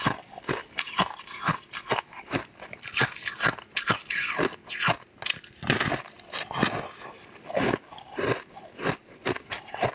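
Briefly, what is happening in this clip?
Close-miked biting and chewing of a large, crunchy purple crystalline slab: rapid, crackly crunches one after another, without a pause.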